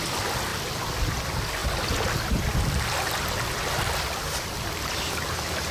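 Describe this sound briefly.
Outdoor riverbank ambience: wind noise on the microphone with river water lapping at the shore, and a few faint clicks.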